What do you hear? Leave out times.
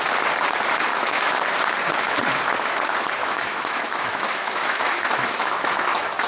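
Audience applauding, with hands clapping close by.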